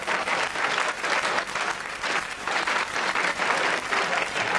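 Theatre audience applauding: steady clapping from many hands.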